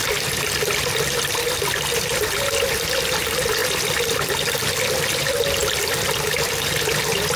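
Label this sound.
water feature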